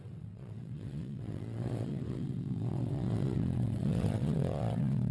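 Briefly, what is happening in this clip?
Pit bike engine revving hard and easing off over and over, its pitch climbing in runs and dropping back between them, with a few short lulls.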